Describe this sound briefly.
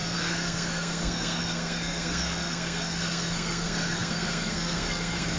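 Steady ambient hiss with a constant low hum underneath, holding an even level throughout.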